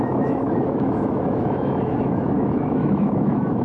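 A motor ship's engine running steadily on deck, a continuous low rumble under a dense wash of noise, with passengers' voices faint in the background.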